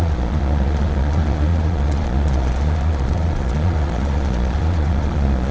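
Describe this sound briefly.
Motorhome driving, a steady low rumble of engine and road noise that holds an even pace throughout.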